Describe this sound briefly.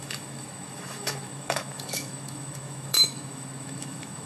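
Scattered light metallic clicks and clinks of hand tools and hardware being handled.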